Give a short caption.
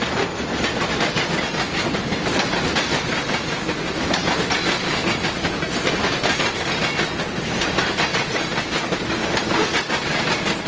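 Two GP38-2 diesel locomotives pull a freight train through a crossing.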